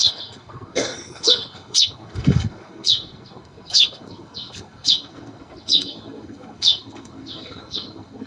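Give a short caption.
Eurasian tree sparrows chirping.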